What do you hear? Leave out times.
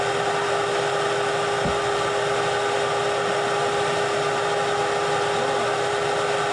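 Vacuum cleaner running steadily with a constant whine, sucking the air out of the plastic wrapping around a foam cushion to compress the foam.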